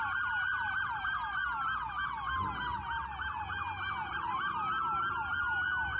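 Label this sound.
police siren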